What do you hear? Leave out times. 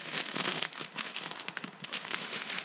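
Clear plastic bag crinkling and rustling in irregular bursts as it is handled.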